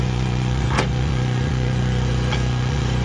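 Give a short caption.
Engine running steadily at idle, powering the hydraulic track pin press.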